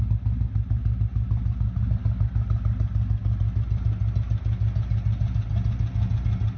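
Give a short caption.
2014 Indian Chief Vintage's air-cooled Thunder Stroke 111 V-twin idling with a loud, steady, pulsing exhaust beat through slip-on mufflers, the catalytic converter removed from the exhaust.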